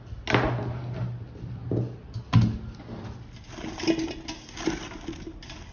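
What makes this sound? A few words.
knife chopping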